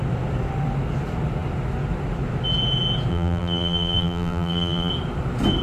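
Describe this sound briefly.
Inside a light-rail train, a steady low rumble as the train draws in and stands at the platform.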